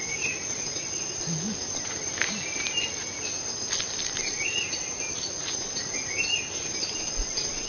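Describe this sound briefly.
Steady high-pitched drone of insects in tropical forest.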